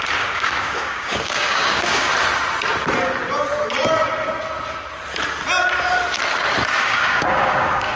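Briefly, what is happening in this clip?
Hockey pucks struck and deflected, cracking off sticks, goalie pads and the boards again and again, each knock ringing in the rink, with voices calling in the background.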